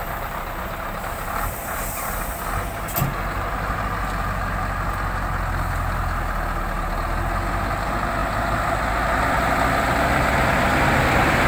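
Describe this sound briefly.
Scania 164G V8 truck running as it pulls away under load and drives past.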